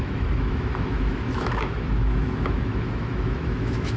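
A few light plastic clicks and knocks about one and a half seconds in as a plastic funnel is set into the engine's oil fill tube, over a steady low hum.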